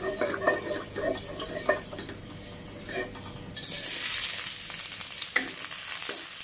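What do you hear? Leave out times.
Wooden spatula scraping and stirring a little oil in a wok.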